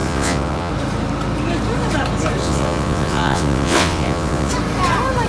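Donut Robot Mark II mini donut fryer running with a steady low hum under faint background voices, and one sharp click about four seconds in.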